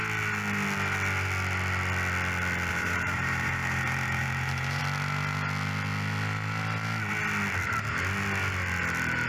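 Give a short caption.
Suzuki SV 650 V-twin racing engine heard from on the bike, pulling hard with its pitch rising through the gears.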